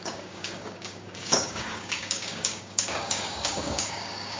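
Irregular clinks and knocks of kitchen utensils against dishes and pans, about a dozen scattered over a few seconds.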